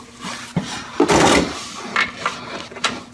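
A socket ratchet with an extension being picked up and fitted onto a transmission drain plug. There are a few light metallic clicks and a short scraping rustle about a second in.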